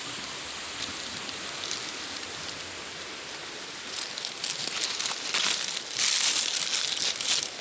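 Crunching and clattering of river pebbles underfoot, several loud crunches from about four to seven and a half seconds in, over a steady hiss of flowing creek water.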